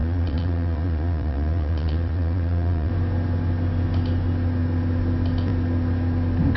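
Computer mouse clicking about six times, a second or two apart, over a steady electrical hum.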